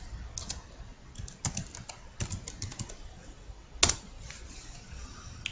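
Computer keyboard typing: irregular key clicks, thickest a second or two in, with one louder click about four seconds in.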